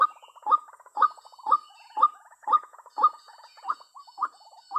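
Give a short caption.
White-breasted waterhen calls.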